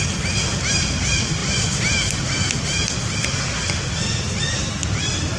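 An animal giving a steady series of short, high, arched calls, about two or three a second, with a few sharp clicks about halfway through.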